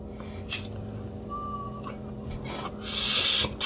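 A person smoking a small hand pipe: a single sharp click about a second in, then a faint breathy hiss that builds and stops shortly before the end, followed by another short click.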